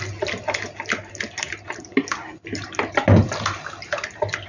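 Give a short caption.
Small silicone whisk beating a thin liquid batter of yogurt, milk and egg in a bowl: rapid, irregular wet sloshing with light ticks of the whisk against the bowl.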